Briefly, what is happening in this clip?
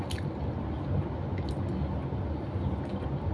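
A person eating close to the microphone, mostly a banana: chewing with many short, irregular mouth clicks, over a steady low background hum.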